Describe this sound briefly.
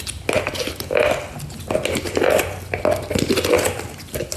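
Thick red slime pulled from its tub and squeezed by hand, making sticky crackling and tearing sounds in an irregular run of small clicks and pops.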